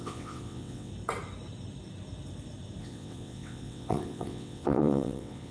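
A few light knocks on a tabletop, the loudest about five seconds in with a short ringing tail: a drinking glass being set down on the table.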